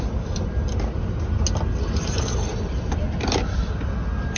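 Steady low hum of an Airbus A380 cabin before departure, with its engines not yet running. Scattered light clicks and clinks sound over it, the sharpest about three and four seconds in.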